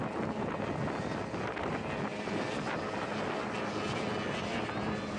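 Outboard engines of tunnel-hull racing powerboats running at speed across the water, a steady engine drone with wind buffeting the microphone.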